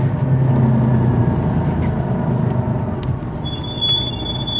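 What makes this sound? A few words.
bus engine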